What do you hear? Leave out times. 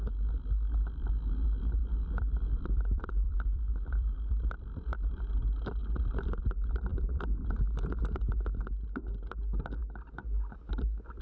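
Bicycle riding over a rough dirt and gravel track, heard through a bike-mounted camera: a loud, constant rumble with wind on the microphone and frequent clatters and knocks as the bike jolts over stones.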